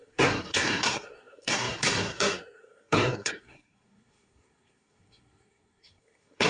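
Chinese cleaver chopping on a wooden chopping block: sharp chops in quick runs of two to four. There is a pause of about three seconds before the last run.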